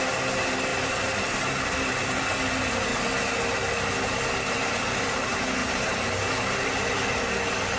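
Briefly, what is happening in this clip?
A machine's engine running steadily over a constant noisy hiss.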